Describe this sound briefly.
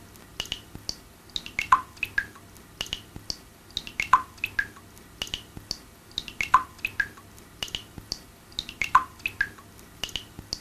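Musique concrète soundtrack: a looped pattern of short, pitched, drip-like plinks at several different pitches.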